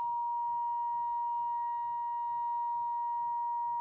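Steady, loud, high-pitched test tone from the Bush A823B colour television's loudspeaker. It shows the set's sound section working again after the suspected faulty part was replaced.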